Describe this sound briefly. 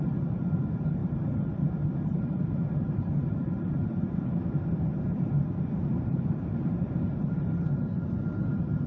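Jet airliner cabin noise in flight: a steady low rush of engines and airflow, with faint steady whining tones above it.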